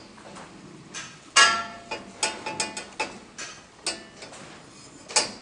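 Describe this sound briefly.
A rat chewing on hard food: irregular sharp crunching clicks, often in quick clusters, some with a short ringing edge.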